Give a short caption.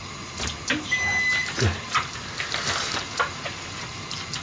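Cut carrot pieces being put by hand into a pan of oden.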